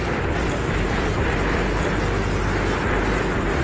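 Freight train of covered wagons passing close by on a steel truss bridge: a steady low rumble and rattle of wheels on rails that holds level throughout.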